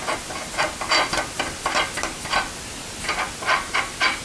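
Steel hex nut being spun by hand along freshly lathe-cut threads on a steel axle, test-fitting the threads. It gives an irregular string of light metallic clicks, two or three a second.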